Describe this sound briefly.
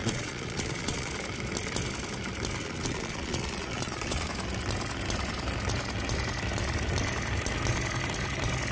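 Microcosm M94 single-cylinder hit-and-miss model engine running: a steady rapid ticking of its mechanism.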